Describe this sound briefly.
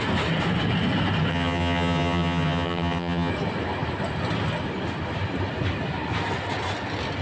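Freight train of covered wagons and tank wagons rolling past close by: a steady rumble of wheels on rail, with clicks and clatter over the rail joints.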